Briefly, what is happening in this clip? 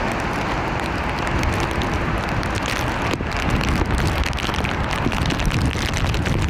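Steady rain falling on pavement and foliage, with a dense patter of small drop taps close to the microphone.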